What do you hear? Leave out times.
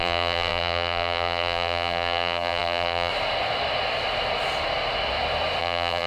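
Steady hiss of static from a CB radio's speaker on an AM channel, unbroken between transmissions.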